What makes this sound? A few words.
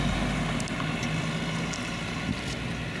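vehicle engine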